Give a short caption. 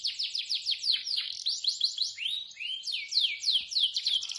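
Domestic canary singing.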